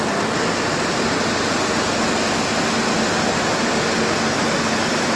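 Steady engine drone with a faint low hum, running evenly and unbroken.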